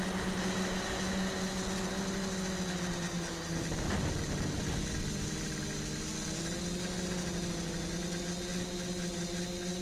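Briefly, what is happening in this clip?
Quadcopter's electric motors and propellers running close to the onboard camera, a loud steady buzzing hum.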